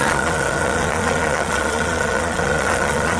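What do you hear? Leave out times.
Truck-mounted borewell drilling rig running steadily, its engine and air compressor blowing water up out of the borehole.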